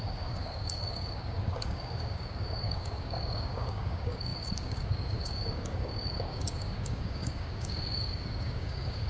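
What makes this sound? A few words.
cricket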